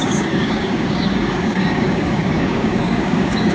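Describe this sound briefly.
Steady rush of river water pouring over a weir, with small birds chirping faintly at intervals.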